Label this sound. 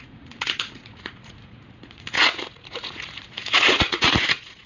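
plastic wrap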